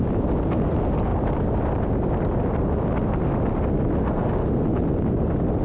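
Steady wind noise rumbling on the microphone, even and unbroken, with faint light ticks above it.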